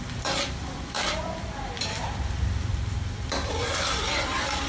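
Chopped garlic sizzling in hot oil in a stainless steel wok, stirred with a spatula that knocks against the pan about four times, loudest a little over a second in.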